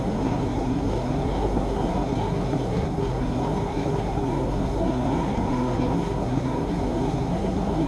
Sound effects > Human sounds and actions
Low steady hum of a refrigerator compressor in the background.
appliance, compressor, fridge, hum, kitchen, low, refrigerator